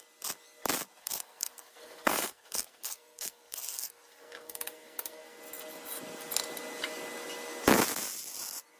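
MIG welder arc on steel tubing: a series of short crackling tack welds, then a longer continuous crackling bead for about four seconds that stops shortly before the end. A steady hum runs underneath.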